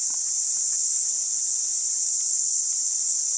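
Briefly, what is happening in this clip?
Steady, high-pitched chorus of insects trilling without a break.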